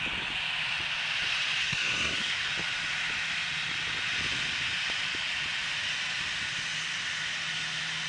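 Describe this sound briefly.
Jet airliner engines.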